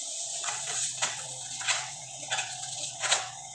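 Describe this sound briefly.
Sany SY55C mini excavator working as it digs.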